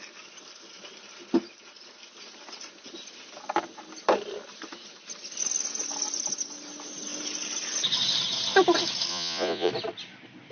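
Liquid coolant being poured from a plastic jug into a funnel on the coolant reservoir, with an irregular trickling hiss, then knocks and rustling as the jug is set down and handled.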